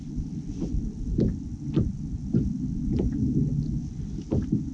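Small waves slapping against an aluminium-and-fibreglass bass boat's hull in irregular knocks, about two a second, over a steady low rumble of wind and water.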